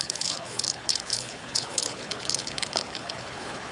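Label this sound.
spray can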